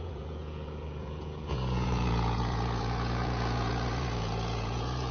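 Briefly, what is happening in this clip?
John Deere tractor diesel engines pulling at full throttle under heavy load in a tug-of-war.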